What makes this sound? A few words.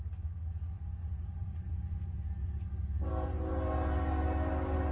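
train horn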